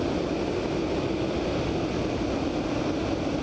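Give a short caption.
The VL Viima II biplane's 160 hp Siemens-Halske Sh 14A seven-cylinder radial engine running steadily in flight, with a rush of airflow over the wingtip-mounted microphone.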